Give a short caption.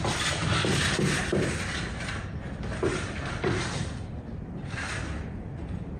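Clear plastic box scraping and sliding across a wooden floor as a kitten pushes it, in several spells of scraping with a few light knocks.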